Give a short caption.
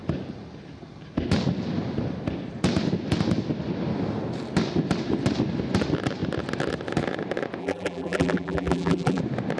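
Aerial fireworks display: a dense barrage of shell bursts and crackling, with sharp bangs throughout.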